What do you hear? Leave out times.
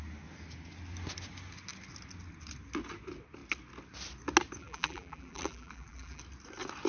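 Laser-cut plywood clutch bag being handled: a run of light wooden clicks and knocks as the flap is lifted, an item slipped inside and the magnetic snap pressed shut.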